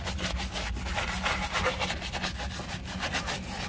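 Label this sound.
brush scrubbing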